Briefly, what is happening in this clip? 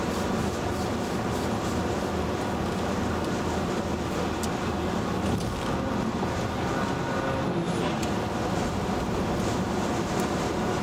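Steady tyre and road noise inside the cabin of a 2011 VW Tiguan cruising at highway speed.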